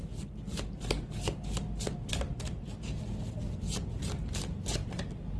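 A deck of tarot cards being shuffled by hand: a run of quick, soft card flicks and snaps, a few a second, stopping about five seconds in.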